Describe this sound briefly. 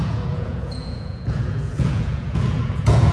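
A volleyball being hit and bouncing on a hardwood gym floor.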